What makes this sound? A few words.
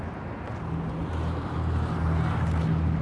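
inline skates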